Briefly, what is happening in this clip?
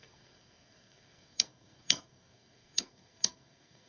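Close-up eating sounds: sharp, isolated mouth clicks and smacks as a mouthful of pepperomia-and-shrimp salad is chewed.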